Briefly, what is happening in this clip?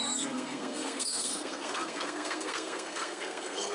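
Ambience of crowded goat pens.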